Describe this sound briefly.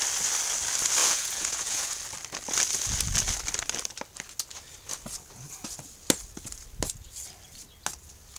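Crushed malted grain pouring from a bag into hot water in a plastic cooler mash tun while a spoon stirs it in: the doughing-in of an all-grain mash.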